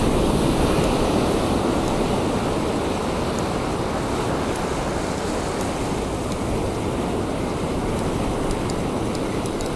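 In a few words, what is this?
ocean surf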